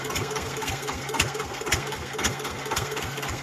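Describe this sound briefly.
Small wooden fishing boat's engine idling steadily with an even, fast low chugging.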